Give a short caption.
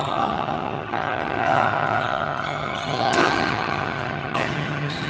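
Badminton play in a large indoor hall: repeated sharp racket strikes on the shuttlecock and players' voices and calls, with the echo of the hall.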